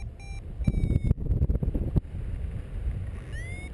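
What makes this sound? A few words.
variometer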